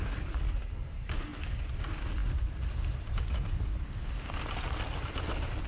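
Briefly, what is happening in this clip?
Mountain bike riding fast down a dirt trail: wind buffeting the camera microphone over the rumble of tyres on dirt, with occasional clatters from the bike.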